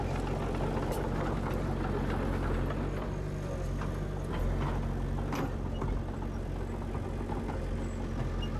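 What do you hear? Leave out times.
Small Komatsu crawler bulldozer's diesel engine running steadily as the dozer works, its note shifting a few times.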